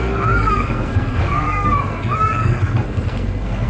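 An animal's short, high calls, about four of them, each rising and then falling in pitch, meow-like.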